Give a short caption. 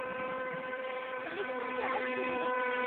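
Beta 1400 RC motor glider's motor and propeller running under power in flight, heard from the ground as a steady, even-pitched drone that grows slightly louder as the plane passes.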